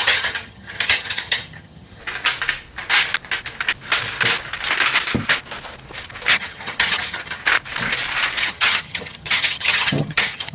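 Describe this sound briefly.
Stainless steel heat-treat foil crinkling and crackling in irregular bursts as it is folded and creased around a knife blade.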